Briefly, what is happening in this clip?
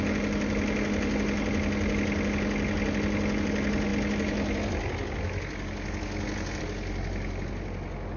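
Van engine idling steadily with a low, even hum.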